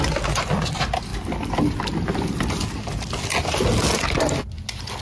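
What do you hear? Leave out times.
A car's bundled factory wiring harness being pulled out by hand.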